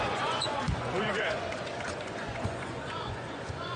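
A basketball thuds once on a hardwood court about a second in, as a made free throw drops through. Faint voices and arena murmur carry under it.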